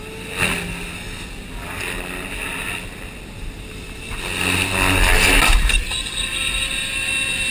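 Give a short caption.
Align T-Rex 500 electric RC helicopter flying hard 3D manoeuvres. Its rotor chop and motor whine swell and fade as it swoops past several times, with the pitch bending up and down.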